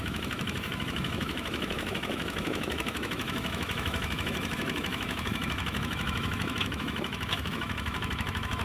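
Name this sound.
tractor engine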